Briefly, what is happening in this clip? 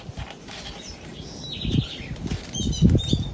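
Cloth towel rustling and rubbing as a six-banded armadillo is dried by hand.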